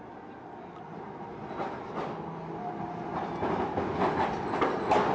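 Electric streetcar rolling past close by, growing louder as it nears, its wheels clicking and clattering on the rails in an uneven series of sharp clacks.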